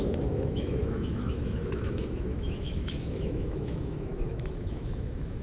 空軍廿二村, 新竹市北區 - Dog and the fighter
Dog sounds, Birds sound, The fighter took off, Playing baseball, Here was the home area of soldiers from China, Binaural recordings, Sony PCM D100+ Soundman OKM II
Hsinchu City, Taiwan, 15 September 2017, 14:46